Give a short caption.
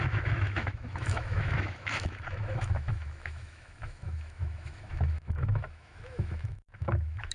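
Whitewater rushing and splashing over the nose of a surfing longboard, heard from a camera mounted on the board, with a heavy low rumble from water and wind buffeting.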